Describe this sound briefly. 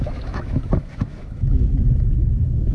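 Wind rumbling on the microphone over a flowing creek.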